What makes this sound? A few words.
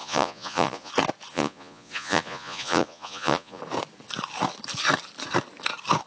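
ice chewing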